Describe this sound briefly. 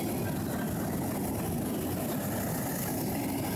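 CSX freight train's steel-coil cars and gondola cars rolling past: a loud, steady rumble of steel wheels on rail.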